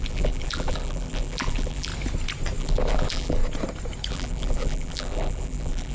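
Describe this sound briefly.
Metal spoon clinking and scraping on a china plate as it cuts boiled cucumber slices, with close-up chewing.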